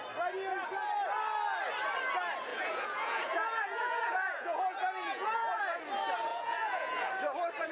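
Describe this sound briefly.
A crowd of many voices calling out and talking over one another, continuous and fairly loud, with no single voice standing clear.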